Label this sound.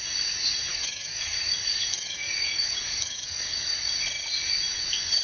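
insects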